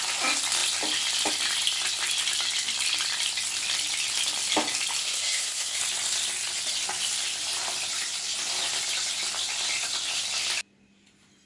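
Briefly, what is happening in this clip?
Tilapia pieces frying in hot mustard oil in a metal kadai, a steady sizzle with a few sharp knocks and scrapes of a metal spatula against the pan as the pieces are lifted out.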